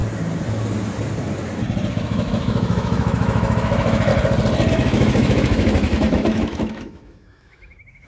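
Petrol reel mower with a groomer attachment running through a grooming pass, a fast, even engine pulse that grows a little louder, then fades out about seven seconds in.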